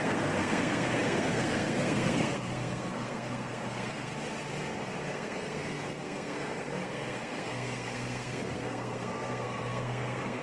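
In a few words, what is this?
surf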